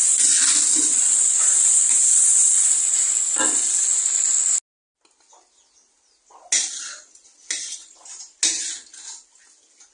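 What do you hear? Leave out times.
Ground chili paste sizzling as it fries in oil in a wok: a steady high hiss.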